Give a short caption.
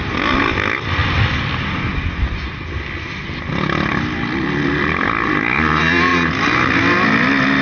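Motocross dirt bike engine, heard close up from onboard the bike, revving up and falling back again and again as it races along a dirt track.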